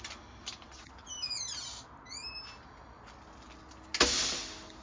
Sound effects > Objects / House appliances
Door Open and Close
A metal door opening and closing
opening, door, metal, close, open, closing, Metaldoor